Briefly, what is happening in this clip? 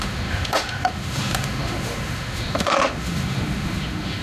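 Kitchen knife chopping through a catfish onto a thick wooden chopping block.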